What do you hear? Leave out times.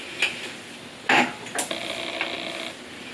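A few light clicks and taps of small dropper bottles being handled on a counter.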